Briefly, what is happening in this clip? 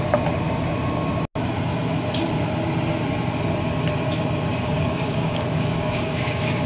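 Steady hum of a kitchen fan.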